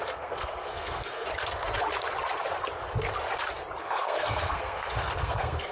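Water sloshing and splashing against a small fishing boat, a steady wash broken by many short knocks and clicks.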